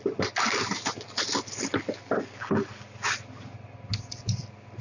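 Hands handling a cardboard trading-card box: scattered light clicks, taps and rustles, with a longer rustle about half a second in.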